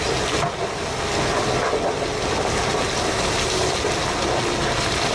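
A load of coal and rock sliding out of a giant mining dump truck's raised bed: a steady rushing clatter of tumbling rock, with a few sharper knocks.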